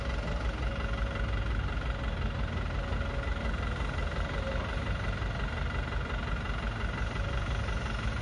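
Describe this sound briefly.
Diesel engine running steadily with a low, rapidly pulsing clatter.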